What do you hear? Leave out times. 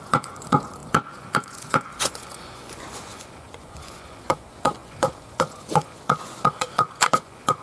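Flint drill bit being twisted by hand into hard antler, stone grating on antler.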